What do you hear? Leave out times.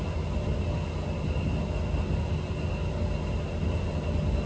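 Steady low drone of a boat's engine running at a constant pace, with a few faint steady whining tones above it.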